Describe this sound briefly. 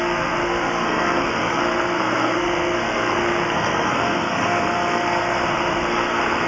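Heavy forging-plant machinery around a hydraulic forging press running: a loud, steady drone with several held humming tones, and one sharp knock late on.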